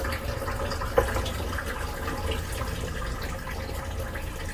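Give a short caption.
Water poured from a plastic cup over a person's hair as it is rinsed, splashing into a stainless steel kitchen sink.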